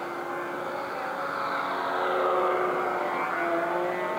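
Two-stroke glow engine of a radio-controlled model airplane running at flying speed. It is faint, swells to its loudest about halfway through as the plane passes, then eases off.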